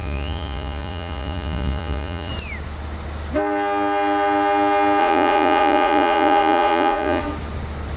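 A high whistle blast of about three seconds, sliding up at the start and falling off at the end. A little later the CC 201 diesel locomotive's air horn gives one long, steady blast of about four seconds. This is semboyan 35, the driver's horn signal acknowledging the departure call.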